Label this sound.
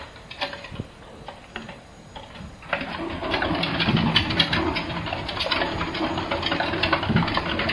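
degu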